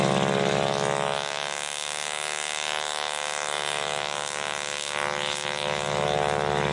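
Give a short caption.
A North American T-6 Texan's radial engine running at high power as the trainer rolls down the runway past the listener.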